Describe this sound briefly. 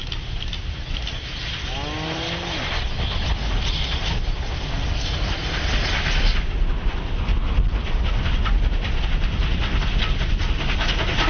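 South African Class 19D steam locomotive working a passenger train past.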